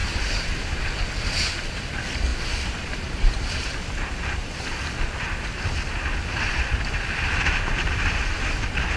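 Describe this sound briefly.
Wind buffeting the microphone and water hissing and splashing as a small boat moves across the sea.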